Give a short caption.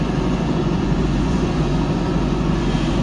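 JCB backhoe loader's diesel engine running steadily while the machine works its front loader bucket.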